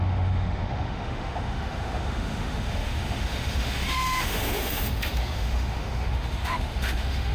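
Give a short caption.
Kyosho GT2-E electric RC car driven around on asphalt, its motor whining up and down in pitch as it speeds up and slows.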